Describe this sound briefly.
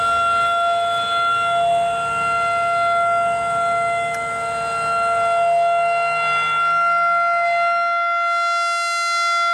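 Federal Signal 2001-SRN rotating outdoor warning siren sounding a steady single tone for its short-alert test, with its loudness dipping now and then as the horn turns.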